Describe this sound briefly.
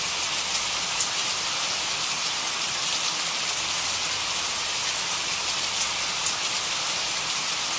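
Steady rain falling, an even hiss of rain with no change in level.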